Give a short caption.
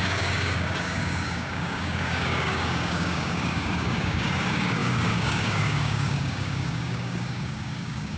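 Road traffic going by: motor vehicles passing one after another.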